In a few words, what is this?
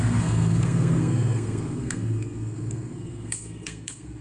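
engine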